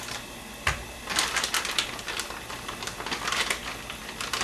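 Crinkling and rustling of a plastic fish cake package being handled and emptied, in quick irregular crackles, with one dull thump about a second in.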